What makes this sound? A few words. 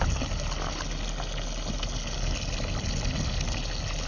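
fountain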